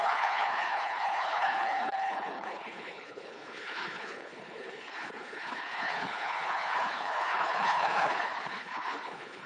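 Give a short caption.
Eurocopter AS365 Dauphin helicopter running on the ground with its main rotor turning, its twin turbines giving a steady whine over a continuous rush.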